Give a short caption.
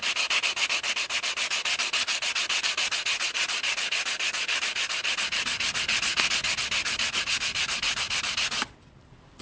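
Rapid, even back-and-forth hand-sanding strokes of 400-grit sandpaper on a block against an aluminium trim strip held in a vise, stripping off its anodised layer.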